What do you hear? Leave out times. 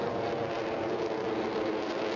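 Continuous loud jet noise of an F-16CJ Fighting Falcon's single turbofan as the fighter flies demonstration manoeuvres overhead.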